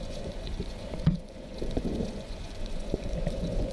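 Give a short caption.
Muffled underwater water noise heard through a camera housing: low, uneven gurgling and rumbling of moving water and bubbles.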